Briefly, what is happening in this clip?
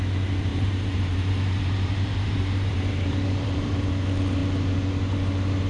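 Cessna Caravan seaplane's single turboprop engine and propeller heard from inside the cabin in flight: a loud, steady low drone with a fainter even hum above it and a rush of air noise.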